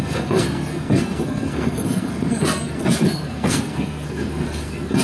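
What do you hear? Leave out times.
Passenger express train pulling slowly away from a station.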